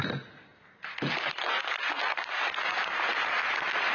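Delegates in a large conference hall breaking into applause about a second in, a dense, steady clapping that carries on to the end, in reaction to the adoption of the agreement.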